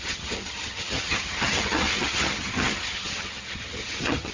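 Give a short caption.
Fabric mattress protector with a waterproof backing being unrolled and shaken out by hand: steady rustling of cloth.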